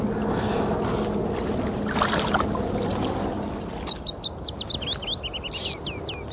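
A small songbird singing a quick run of sharp notes that fall in pitch and end in a few downward sweeps, over the steady rush of a flowing river. A brief noise comes about two seconds in.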